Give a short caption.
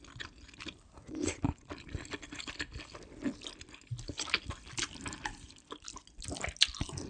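Close-miked wet chewing and smacking while eating tofu and ramyeon noodles in kimchi stew.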